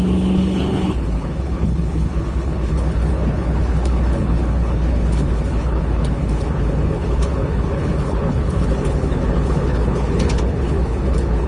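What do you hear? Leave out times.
1977 Ford Bronco driving along a street: its engine running steadily under way, with tyre and road noise.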